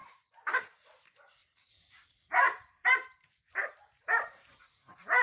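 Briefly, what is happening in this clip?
A dog barking repeatedly.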